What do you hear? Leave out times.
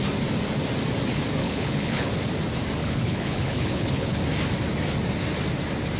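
Wood-chip oscillating screens and their conveyors running, with chips pouring over the metal screen decks: a loud, steady, deep mechanical noise with faint scattered ticks.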